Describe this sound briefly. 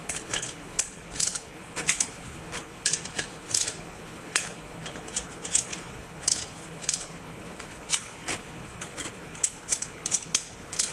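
Light metal clicks and clinks, irregular and often in quick little clusters, as the seal mount ring is fitted and bolted back onto a centrifugal pump's motor, over a steady low hum.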